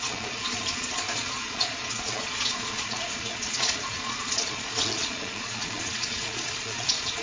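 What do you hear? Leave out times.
Kitchen tap running steadily into a sink, with a few faint clicks and scrapes over the rush of water.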